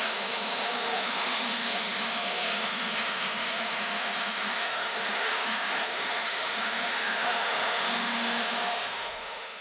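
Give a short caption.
Quadcopter's four brushless motors (MT2213 1100 kV) and propellers buzzing in flight, the pitch shifting up and down as the throttle changes.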